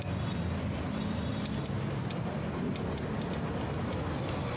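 Steady road and traffic noise with a low rumble, with a few faint ticks.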